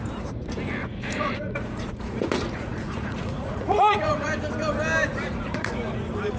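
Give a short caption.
Ballpark ambience: scattered, faint voices of players and spectators over a steady background, broken by a few sharp pops.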